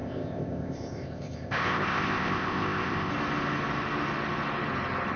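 Steady mechanical hum of a ship's interior with a low drone. About one and a half seconds in it jumps to a louder, fuller hum that then stays even.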